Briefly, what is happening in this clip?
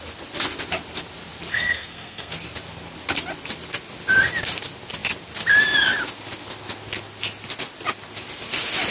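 Kittens mewing.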